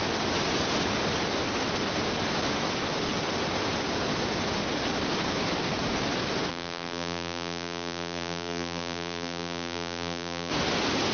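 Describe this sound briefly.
Steady, unbroken rush of a mountain brook cascading down a waterfall and over boulders.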